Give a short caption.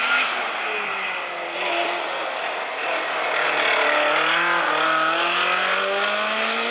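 Racing car engines revving hard up the hill, their pitch climbing and dropping sharply again and again at each gear change, as one car after another passes: a single-seater formula car, a Lotus Exige and a BMW E30 touring car.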